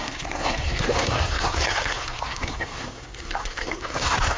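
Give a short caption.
A hooked zander thrashing and splashing at the river's surface as it is drawn in to a landing net: irregular splashes.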